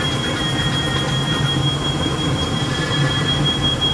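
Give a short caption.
A smoke alarm sounding one steady high-pitched tone, set off by a newly installed gas furnace burning off its oil, over the steady rush of the furnace running.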